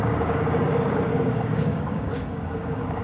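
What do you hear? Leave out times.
Hino Rainbow II city bus under way, heard from inside the cabin.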